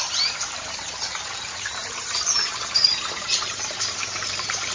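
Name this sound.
finch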